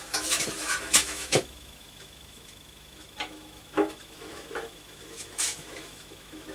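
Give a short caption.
Motorcycle fuel tank being lifted onto the frame and pressed down.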